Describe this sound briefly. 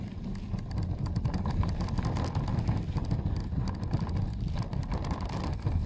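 Bicycle rolling over a rough, muddy gravel path: tyre noise and a dense run of rattles and clicks from the bike over the bumps, over a low rumble of wind on the microphone.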